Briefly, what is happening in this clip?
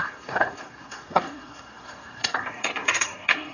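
Irregular metal clanks and knocks as steel tools, sleeves and a truck lift-axle arm are handled and tapped on a hydraulic press's steel table.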